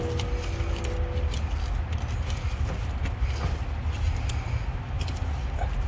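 Scattered light clicks and rattles of plastic fuel-line fittings and rubber hoses being handled and pushed together by gloved hands, over a steady low rumble.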